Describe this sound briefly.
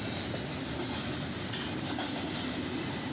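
Double-stack container freight train passing the crossing: a steady loud rumble of the cars rolling by, with occasional sharp wheel clicks over the rail joints.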